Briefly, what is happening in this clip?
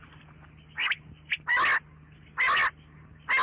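Female quail calling.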